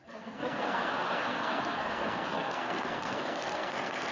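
Studio audience applause, swelling quickly in the first second and then holding steady.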